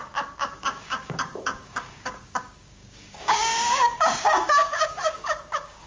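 An elderly woman laughing hysterically in rapid high cackles, about six a second, breaking into a long high cry about three and a half seconds in, then cackling again and trailing off.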